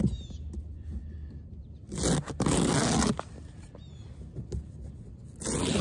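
Gorilla tape being pulled off a patch on a camper roof: a short sharp snap about half a second in, then two ripping pulls of about a second each, a few seconds apart.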